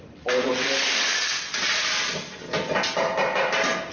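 Jaw-crushed rock fragments poured from a metal tray into the steel hopper of a toothed gyratory crusher: a loud rushing rattle for about two seconds, then many scattered clicks as the last pieces drop in.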